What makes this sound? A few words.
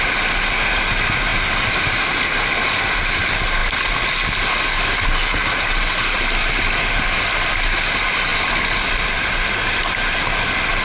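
river water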